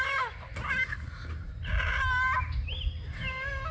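Chickens squawking: about five separate drawn-out calls. The loudest, a steady one, comes about two seconds in, and a short rising-and-falling call follows near the three-second mark.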